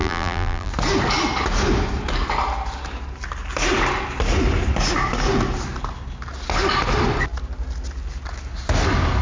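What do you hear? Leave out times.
Kicks, knees and gloved punches landing on a tall hanging heavy punching bag, a long run of heavy thuds and slaps coming in quick combinations with short pauses between them.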